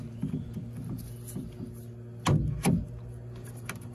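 Cutting pliers snapping the plastic internals of an old car-door speaker: two sharp snaps about half a second apart, over a steady low hum.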